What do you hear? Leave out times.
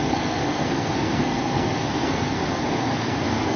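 Kutralam waterfall in spate, a torrent of water crashing down onto the rocks and bathing-area railings. It makes a loud, steady, unbroken rushing.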